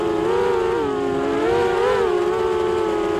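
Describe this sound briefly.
Four brushless motors of a QAV210 FPV racing quadcopter (Multistar Elite 2306 2150kv, Dalprop 5045 props), heard from the onboard camera: a loud propeller whine whose pitch wavers up and down constantly with throttle.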